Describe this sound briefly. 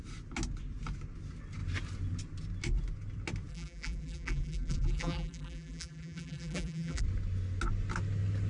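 Scattered clicks, taps and small rattles of plastic and metal parts being handled and pressed together on an opened truck steering column, as a small plastic cover is fiddled into place. A steady low hum runs underneath.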